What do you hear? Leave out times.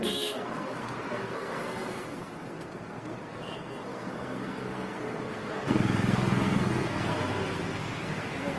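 Roadside traffic noise with vehicles passing and horns sounding now and then.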